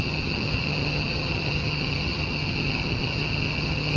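Steady evening chorus of insects, a constant high shrill pitch with a fainter, higher band above it, over a low rumble.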